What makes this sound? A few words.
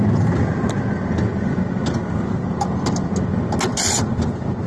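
dump truck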